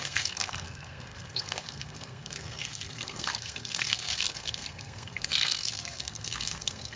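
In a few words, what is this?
splashing water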